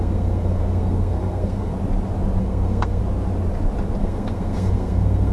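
Steady low in-cab drone of a Ford F-150 pickup driving at about 24 mph, its 5.0 V8 still running after the start/stop button is pressed. A single short click sounds about two and a half seconds in.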